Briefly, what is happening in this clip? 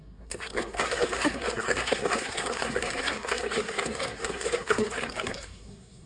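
Hand swishing and scrubbing a plastic toy in a basin of soapy, foamy water.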